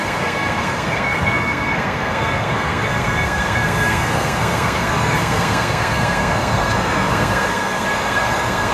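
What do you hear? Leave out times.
Diesel switcher locomotive running with a steady low engine rumble as it moves slowly along the yard track, and a thin steady high whine above it.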